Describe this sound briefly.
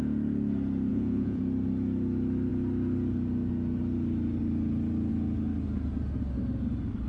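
ATV engine running under way, its revs rising and falling with the throttle.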